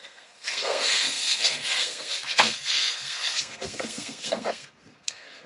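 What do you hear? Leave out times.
A rubber glove being blown up by mouth: several long, breathy blows of air into it, with short pauses between them.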